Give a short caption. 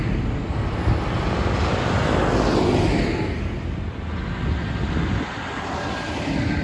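Large John Deere diesel tractors driving past one after another, each engine swelling as it nears and fading as it goes by, with tyre noise on the road.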